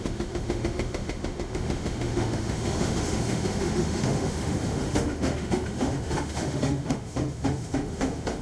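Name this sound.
hydraulic breaker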